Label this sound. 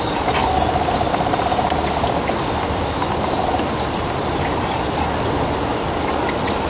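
ambience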